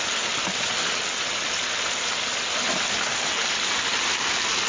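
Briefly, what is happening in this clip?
Steady sizzle of tomato-onion masala cooking in a large iron wok as raw seer fish pieces are added.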